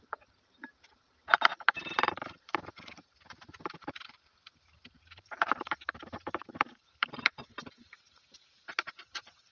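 Chef's knife mincing garlic on a wooden cutting board: several quick runs of blade knocks against the wood, with short pauses between them.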